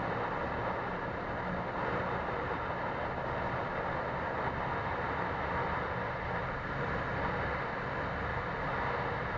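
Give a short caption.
Motorcycle cruising at a steady speed: the engine running evenly under wind and road noise, with no change in pace.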